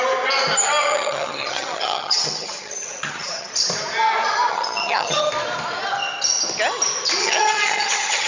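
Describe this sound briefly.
A basketball bouncing on a hardwood gym floor during play, with many voices of players and spectators calling out in the echoing hall.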